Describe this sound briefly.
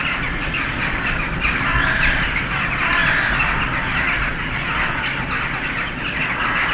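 A huge flock of crows cawing, a dense chorus of many overlapping calls. Wind rumbles on the microphone underneath, rising in gusts a few times.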